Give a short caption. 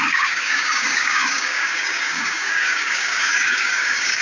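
Battery-powered Plarail EH500 toy locomotive running laps on plastic Plarail track: a steady motor-and-gearbox whir with light, irregular rattling from the train on the track.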